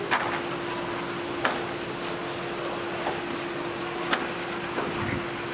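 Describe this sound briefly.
Chicken pieces sizzling and bubbling in a deep fryer of hot oil, a dense hiss.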